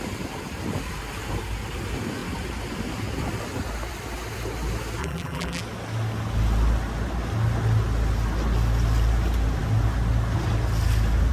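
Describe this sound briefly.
Motorboat under way: a low rumble with wind buffeting the microphone and water rushing past the hull.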